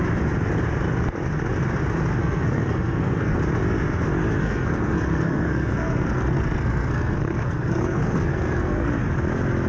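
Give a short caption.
Several motocross dirt bike engines running and revving as a pack of bikes rolls off at low speed.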